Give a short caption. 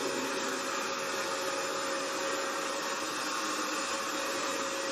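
Hoover FloorMate Edge hard-floor wet cleaner running steadily: a constant motor whine over the rush of its suction.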